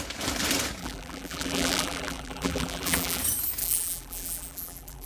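Coat fabric rustling and rubbing against the phone's microphone, then a sharp metallic clink about three and a half seconds in as a metal locker is handled.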